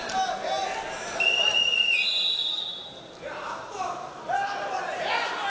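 A shrill, steady high signal tone lasting about a second and a half, jumping up to a higher pitch halfway through: the signal that ends the wrestling bout as the clock runs out. Voices in the arena hall come before and after it.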